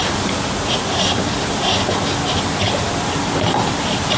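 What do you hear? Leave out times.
A chisel paring wood by hand inside the throat of a wooden plane body: faint, short scraping cuts, about eight of them at uneven intervals.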